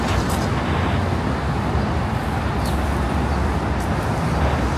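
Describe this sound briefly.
Steady city street traffic noise: a continuous low rumble of engines and tyres, with a few faint ticks.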